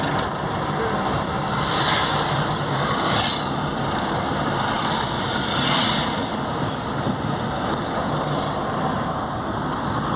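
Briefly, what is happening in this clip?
Steady road-traffic and engine noise heard from inside a moving car in slow traffic.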